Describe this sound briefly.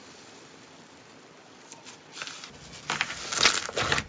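Slime being squeezed, pressed and folded by hand, giving irregular squelching crackles and pops.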